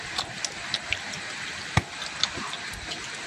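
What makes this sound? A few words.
ambience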